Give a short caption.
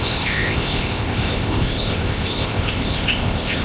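Summer outdoor ambience.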